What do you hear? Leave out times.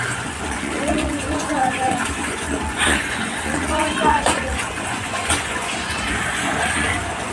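Voices and a steady background noise.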